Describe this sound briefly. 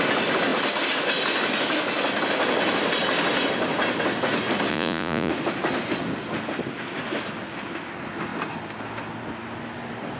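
Empty grain hopper cars rolling through a grade crossing, their wheels clattering over the rails.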